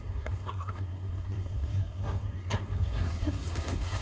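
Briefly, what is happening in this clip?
Leaves rustling and thin branches snapping and knocking as baby macaques climb a small tree.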